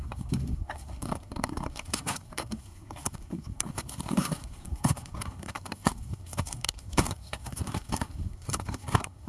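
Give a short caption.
Clay roof tiles being lifted and stacked, knocking against one another in many irregular clunks.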